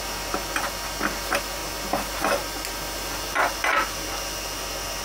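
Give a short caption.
Aluminium plate handled on a wooden tabletop, giving short knocks and taps.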